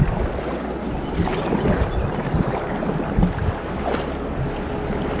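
Steady rush of river water running over a shallow riffle ahead of a kayak, with brief low thumps now and then.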